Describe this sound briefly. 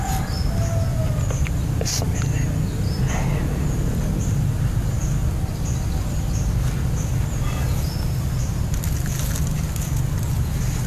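Soil rustling and a thin clear plastic cup crinkling and clicking as hands press potting soil firm around a cutting.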